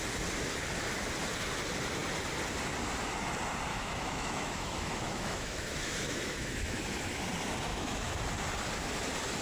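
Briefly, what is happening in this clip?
Sea waves breaking and washing onto a beach in slow, repeated swells, with wind rumbling on the microphone.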